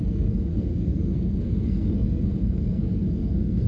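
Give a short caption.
Cabin noise of a Boeing 737-800 landing: a loud, steady, low rumble from the engines and airflow.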